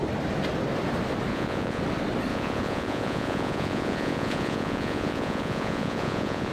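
Steady rush of a mountain stream's flowing water, the stream running a little high.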